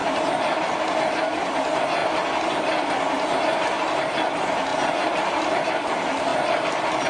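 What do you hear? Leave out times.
A 1.8 m-wide roll-type welded wire mesh machine running: a steady, rapid mechanical clatter from its welding head and mesh feed.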